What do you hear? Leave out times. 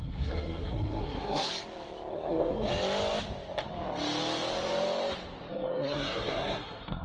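Turbocharged Subaru WRX STI (GRB) flat-four with an external Tial 38 mm wastegate, accelerating hard away through several gears. Engine pitch climbs and drops at each shift, with a hissing rush from the wastegate at the top of each gear.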